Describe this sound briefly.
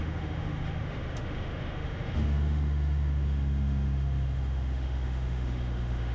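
Semi truck's diesel engine running as it is driven, a steady low drone whose pitch and loudness change in steps a few times.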